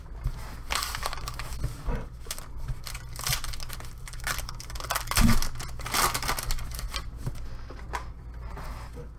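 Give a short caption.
Foil wrapper of a baseball card pack being torn open and crinkled by gloved hands, with sharp crackles and rustles from handling the cardboard box and packs.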